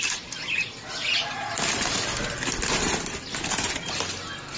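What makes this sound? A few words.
budgerigar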